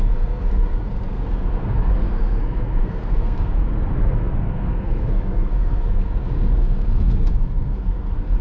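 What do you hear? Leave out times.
Road and tyre noise on wet pavement inside the cabin of a Tesla Model S Plaid. It is subdued while the car creeps along slowly, with a few soft knocks.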